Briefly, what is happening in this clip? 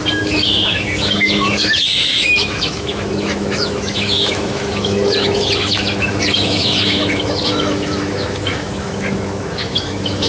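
A flock of small songbirds at a feeder, chirping and twittering over and over in quick short calls.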